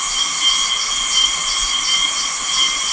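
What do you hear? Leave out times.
Steady chorus of forest insects, several shrill tones held without a break.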